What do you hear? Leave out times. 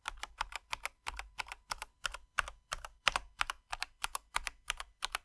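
Typing on a Qeeke CR840 mechanical TKL keyboard fitted with soldered-in Huano Red linear switches: a fast, continuous run of keystroke clacks.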